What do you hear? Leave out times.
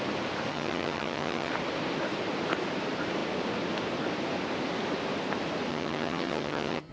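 Steady rush of a flowing river's current, an even hiss without any tone.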